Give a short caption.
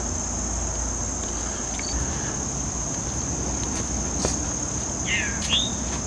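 Crickets chirping steadily.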